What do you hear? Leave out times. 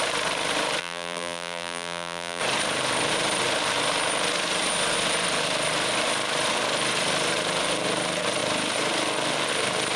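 A medium twin-turbine fire-rescue helicopter hovering overhead during a hoist rescue, with a person hanging below on the cable. Its rotor and turbine engines run steadily, with a thin high whine over the rotor noise.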